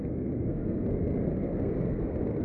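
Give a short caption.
Steady rush of airflow over the onboard camera's microphone of a Solius radio-controlled glider in flight, with no motor tone standing out.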